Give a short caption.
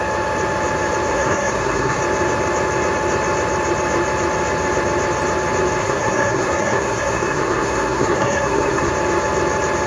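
Milling machine spindle running a boring head.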